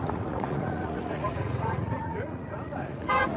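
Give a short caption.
Race vehicles passing close by on a cobbled road: a motorbike and a team car going by, with spectators shouting.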